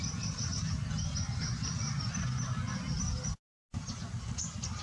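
Small birds chirping in quick repeated notes over a steady low rumble. The sound drops out for a moment about three and a half seconds in, then the chirping goes on, sharper.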